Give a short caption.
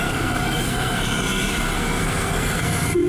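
Yamaha R15 V3's single-cylinder engine running at low speed in third gear through city traffic, its pitch rising and falling with the throttle, over steady wind and road noise.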